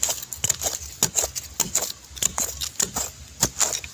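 A hand digging tool chopping into dry, stony soil to dig out a wild yam tuber. It lands seven sharp strikes, a little more than one every half second.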